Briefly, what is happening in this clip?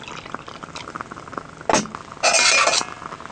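Pots, dishes and utensils clinking and knocking as food is prepared.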